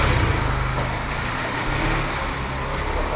Zhongzheng Rd., 汐止區, .New Taipei City - Traditional markets